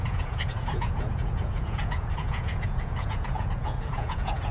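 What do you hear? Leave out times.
Outdoor animal calls: a dense chatter of short, rapid calls over a steady low rumble.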